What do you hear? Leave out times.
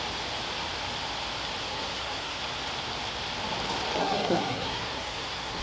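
Steady rain falling on wet pavement and leaves, an even hiss.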